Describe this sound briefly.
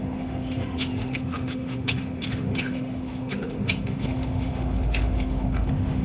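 Eating sounds: soft chewing and handling of food.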